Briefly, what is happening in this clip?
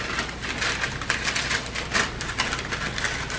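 Clear plastic protective film on a diamond painting canvas crinkling and rustling in many small irregular crackles as hands lift and smooth it over the canvas.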